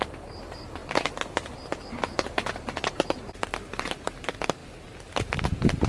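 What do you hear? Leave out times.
Irregular crinkling and rustling.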